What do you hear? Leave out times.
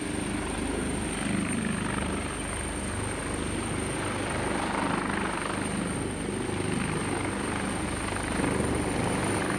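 Medical helicopter taking off and climbing away overhead: a steady, loud rotor thrum with a thin high turbine whine over it.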